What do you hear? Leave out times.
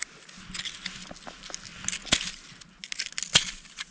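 Crampons and mountaineering boots crunching and scraping on snow and ice, with irregular sharp clicks and gritty crunches.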